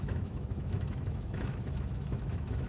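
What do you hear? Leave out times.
Steady low rumble of road and engine noise inside the cabin of a moving Chevrolet.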